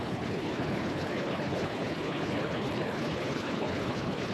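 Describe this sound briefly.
A stream rushing steadily, an even, unbroken rush of water.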